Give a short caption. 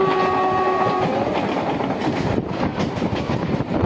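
Train horn blowing three long steady blasts.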